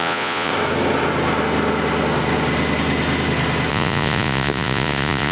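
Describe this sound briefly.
Mercedes-AMG C63's 6.2-litre V8 starting with a sudden burst.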